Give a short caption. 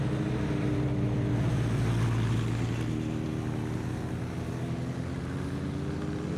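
Motorcycle engines running as the bikes ride through a hairpin bend one after another, the engine pitch rising and falling as they slow and pull away. The sound changes abruptly a few times as a different bike takes over.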